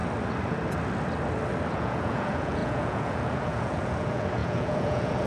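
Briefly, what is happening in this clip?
Steady jet engine noise from an airliner taxiing at idle.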